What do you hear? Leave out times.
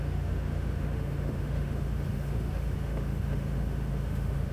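Honda PCX scooter's single-cylinder engine running steadily while under way.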